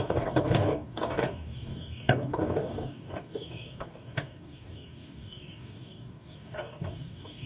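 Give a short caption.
Clicks and knocks of iron rods being set and clamped in a cut-off saw's vise, with a rooster crowing in the background.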